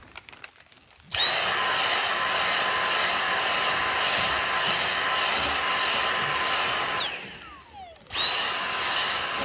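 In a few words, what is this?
vacuum cleaner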